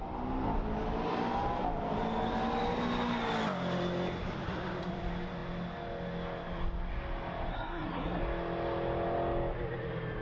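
McLaren 720S GT3 Evo's twin-turbo V8 race engine at full throttle as the car drives past. The pitch climbs for about four seconds, falls sharply, then holds a steady note as the car heads away into the corner.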